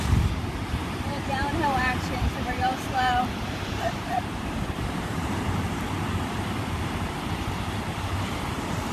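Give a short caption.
Steady wind rumbling on the microphone over the wash of ocean surf.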